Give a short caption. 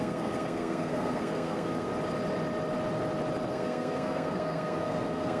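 Steady engine drone of an aircraft in flight, heard from inside the cabin, with a constant high whine held over it.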